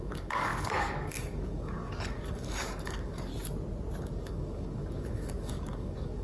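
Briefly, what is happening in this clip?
Small crinkles, snaps and tearing of thin plastic wrap being picked and peeled off a miniature toy item from a Mini Brands capsule, with light clicks of the plastic capsule pieces.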